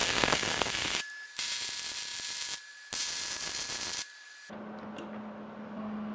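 Wire-feed welder arcing on thick square steel bar: three bursts of steady crackling hiss, each about a second long with short gaps between, as weld is laid into the bevelled notches. After the third burst a low steady hum remains.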